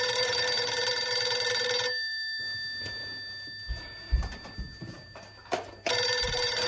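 Telephone ringing with an old-style bell ring: two long rings, the second starting about six seconds in, with a few soft knocks between them.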